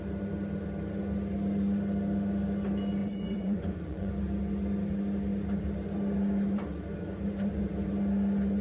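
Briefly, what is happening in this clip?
Coal Iron Works 12-ton hydraulic forging press running: its electric motor and hydraulic pump give a steady loud hum while the flat dies squeeze a red-hot 15 mm round bar. The hum's higher note swells and fades several times, with a few faint clicks.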